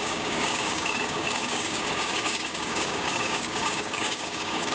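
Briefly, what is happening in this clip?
Wheeled tractor's diesel engine running steadily under load while its chain trencher cuts open the asphalt, with a continuous grinding rattle of the cutting teeth.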